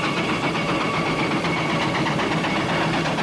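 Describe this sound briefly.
Steam traction engine running on the road.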